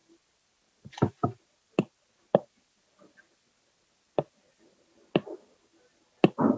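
A handful of sharp, irregularly spaced clicks in a small quiet room, with a short, fuller tap or rustle near the end.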